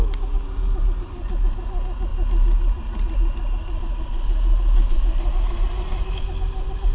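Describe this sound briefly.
Electric motor of a 2020 Sur-Ron electric dirt bike whining steadily at low speed, its pitch drifting up and down a little, over low wind rumble on the microphone.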